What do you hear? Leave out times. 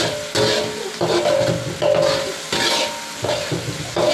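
Ground chili, garlic and shallot spice paste sizzling in hot oil in an aluminium wok.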